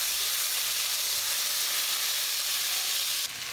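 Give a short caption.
Hot oil sizzling in a nonstick wok on a gas burner as Khmer kroeung paste fries.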